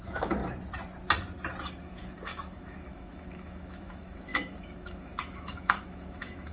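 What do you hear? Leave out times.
Small clicks, taps and rattles of hands working in a refrigerator's compressor compartment, pushing a start relay onto the compressor terminals, with a few brief louder scrapes of metal parts and cords being moved. A faint steady hum runs underneath.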